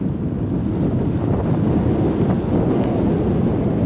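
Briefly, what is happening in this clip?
Airflow buffeting the microphone of a phone carried on an unpowered RC combat glider in flight: a loud, steady rush of wind noise with no motor.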